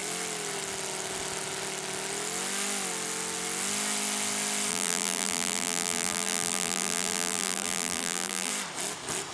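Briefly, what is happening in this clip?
ASP 400 five-cylinder radial model aircraft engine, converted from glow fuel to petrol, running with its propeller turning.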